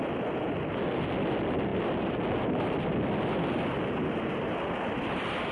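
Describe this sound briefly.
Steady wind buffeting the microphone: a loud, even rushing noise with no clear tone and no change throughout.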